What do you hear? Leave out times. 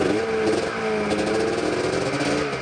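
Arctic Cat M7 snowmobile's two-stroke twin engine running at idle.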